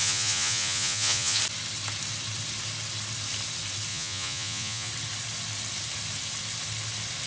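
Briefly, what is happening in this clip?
Beef skirt steak sizzling in hot oil in a nonstick frying pan, with the occasional tap of chopsticks turning the pieces.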